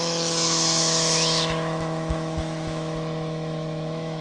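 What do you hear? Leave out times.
Fire-sport pump engine revved hard to full throttle.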